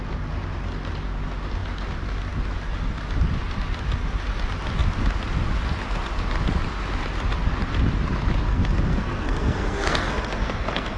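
HO-scale model trains rolling along the track: a steady rumble of wheels and motors with many small clicks of wheels over rail joints. It gets busier from about two and a half seconds in and is loudest near the end.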